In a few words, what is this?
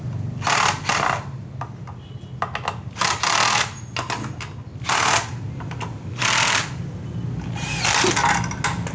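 cordless drill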